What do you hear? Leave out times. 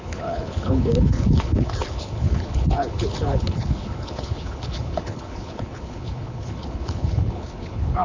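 Wind buffeting the microphone as a steady low rumble, with faint distant voices and scattered clicks.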